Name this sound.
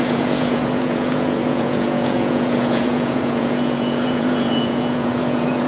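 machine hum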